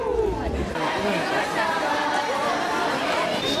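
A women's folk choir's last held note slides down in pitch and dies away about a second in. Crowd chatter and overlapping voices follow.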